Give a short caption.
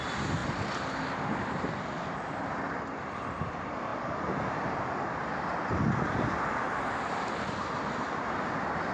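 Street traffic noise with a vehicle siren sounding in two short spells.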